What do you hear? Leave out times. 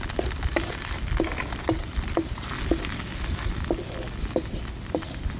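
Chicken pieces frying in a creamy butter-and-sour-cream sauce in a wide black metal pan, sizzling steadily.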